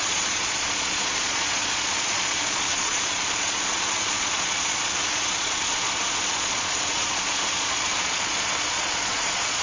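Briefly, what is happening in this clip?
Ryobi battery-powered 10-inch electric chainsaw running steadily as its chain cuts through a tree trunk.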